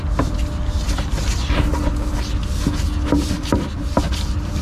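Steady low machinery drone with a hum in an engine room, with several sharp clicks and knocks, two louder ones a little after three seconds in, as a spin-on oil filter is worked loose by hand over a plastic drain tray.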